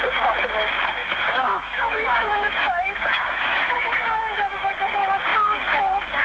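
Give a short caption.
Recorded police two-way radio traffic: voices over a narrow, crackly radio channel, garbled and hard to make out.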